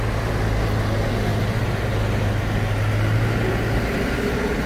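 Road traffic: a motor vehicle's engine gives a steady low hum over general road noise, and the hum drops away about four seconds in.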